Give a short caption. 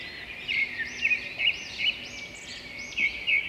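Birds chirping in quick, repeated trills throughout.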